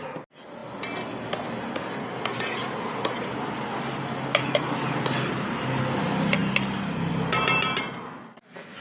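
A spoon scraping and clinking against a stainless-steel pot while serving sambal into a bowl, with scattered clinks and a quick run of ringing taps on the metal near the end.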